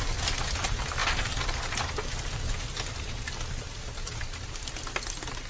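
Dense crackling and popping over a steady low rumble, slowly fading.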